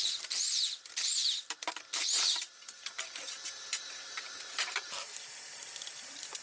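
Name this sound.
impact wrench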